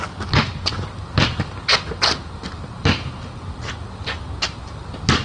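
Basketball being bounced, a string of irregular, sharp thuds, some loud and some faint, with a quieter lull in the middle.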